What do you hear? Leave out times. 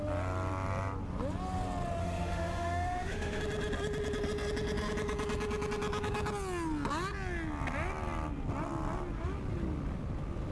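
BMW R1200 GS Adventure boxer-twin engine running at highway speed under heavy wind rush, its note rising and falling as the throttle is opened and eased.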